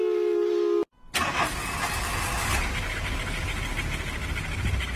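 A drawn-out high 'weee' voice, falling slightly in pitch, cut off about a second in. Then a loud, rough, continuous noise with a deep rumble and a rapid flutter.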